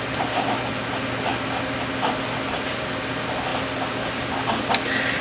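Handwriting on paper: quiet, scratchy strokes coming in short irregular bursts as symbols are written, over a faint steady low hum.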